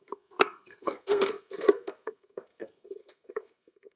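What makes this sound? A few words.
food processor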